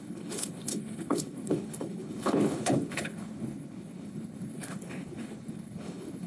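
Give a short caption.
Scattered metallic clinks, scrapes and knocks of hand work as a new starter motor is fitted under a 1971 VW bus.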